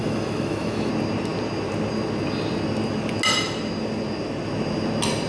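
A metal spoon clinks against a glass serving bowl twice while sauce is spooned over the dish: a loud, briefly ringing clink about three and a half seconds in and a fainter one near the end, over a steady background hum.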